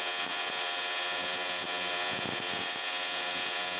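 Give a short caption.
AC TIG welding arc on aluminum, from an HTP Invertig 221, buzzing steadily as a continuous bead is run, with scattered brief crackles.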